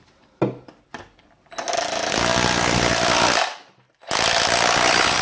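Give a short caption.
DeWalt SDS rotary hammer driving a flat chisel bit into plaster and masonry, deepening a hole for an electrical socket back box. It runs in three bursts.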